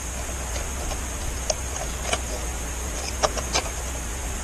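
A few faint, scattered clicks and crinkles from an empty plastic soda bottle being turned over in the hand, over a low steady hum.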